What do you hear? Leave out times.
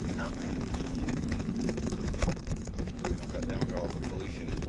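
Wind rushing over the microphone of a parasail camera.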